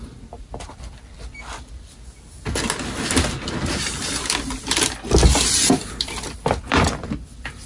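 Tissue paper rustling and crinkling in a cardboard shoebox as a pair of sneakers is lifted and handled, followed by a few soft thumps as the shoes and box are set down. The loudest thump comes about six and a half seconds in.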